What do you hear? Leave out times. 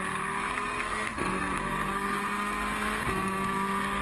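Onboard sound of a 250 cc two-stroke superkart engine at full throttle, pulling up through the gears.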